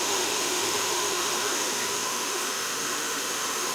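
Handheld hair dryer running steadily as it blows long hair dry: an even rush of air with a faint steady whine.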